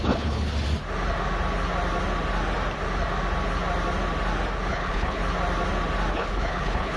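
Diesel engines of hydraulic excavators running steadily as they demolish a masonry minaret. About a second in, the sound changes abruptly from a deep low hum to a steadier, more even machine noise.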